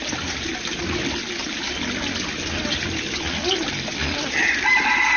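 Water trickling steadily into a round brick water tank, welling up in the middle of its surface. Near the end a short, high-pitched call lasting about a second rises over it.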